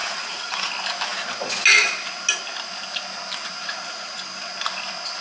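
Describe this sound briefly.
Metal fork clinking and scraping against a plate.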